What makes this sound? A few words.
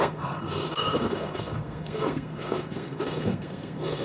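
noodle slurping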